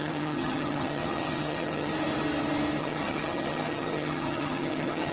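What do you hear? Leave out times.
A 1993 Numatic Henry HVR200 cylinder vacuum runs steadily with its turbo electric brush head being pushed back and forth over carpet. The motor's hum wavers slightly in pitch as the head moves, over a constant rush of suction air.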